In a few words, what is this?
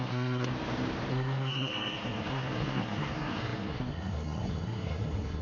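traffic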